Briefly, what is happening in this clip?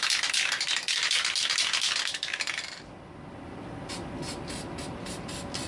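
Aerosol spray-paint can of oxide primer being shaken.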